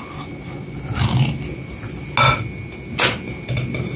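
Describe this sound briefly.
Silicone spatula scraping a glass bowl and spreading thick cake batter over parchment paper in a baking tray: scattered soft scrapes, taps and paper crinkles.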